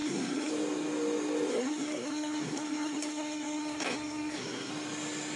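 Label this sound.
lathe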